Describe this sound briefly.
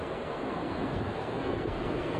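Whitewater rapids rushing around a kayak running a rocky creek: a loud, steady roar of churning water, with low rumble from wind and spray on the microphone.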